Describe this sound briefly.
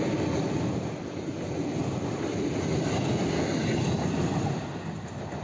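KRL Commuter Line electric multiple-unit train passing close by, its wheels loud on the rails.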